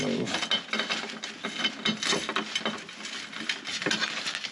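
Ratchet wrench clicking in short runs, with scattered metallic clicks and clinks of sockets and fasteners, as the main fuse in a Tesla is unbolted.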